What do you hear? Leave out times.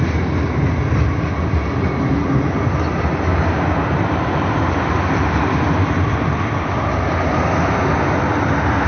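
Alaska Railroad freight train of tank cars, flatcars and hopper cars rolling steadily past, its wheels running on the rails in a continuous even rumble.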